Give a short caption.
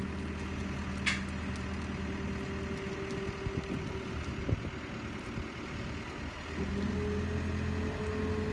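Hydrema 912E dumper's diesel engine running at idle.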